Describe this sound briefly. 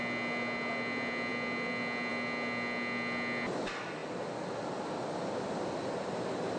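Industrial machinery running in a large hangar: a steady high whine over a low hum, with a rushing noise beneath.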